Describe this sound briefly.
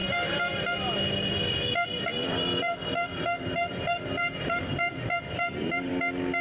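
Many vehicle horns honking without a break in a street motorcade, over the rumble of engines.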